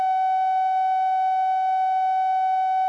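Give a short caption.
Steady line-up test tone with overtones, played with the colour bars at the head of a videotape.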